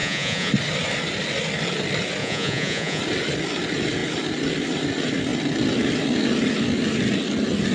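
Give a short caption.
Ice auger boring out a hole refrozen under about three inches of new ice.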